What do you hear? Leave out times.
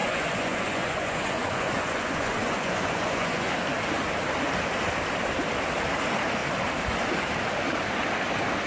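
A rain-swollen creek at high water, its fast current rushing with a steady, even sound.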